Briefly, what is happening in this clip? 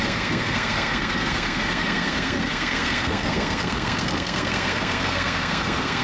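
Engine of a 1998 Hardy diesel tractor running steadily.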